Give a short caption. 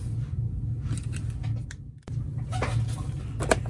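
Light clicks and taps of small tools and parts being handled at a workbench, scattered irregularly over a steady low hum.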